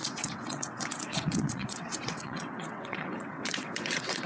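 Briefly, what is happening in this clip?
Footsteps on dry grass and concrete.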